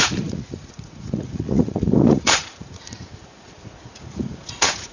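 Axe chopping wood: three sharp cracks, one every two seconds or so, as the blade strikes a log on a chopping block.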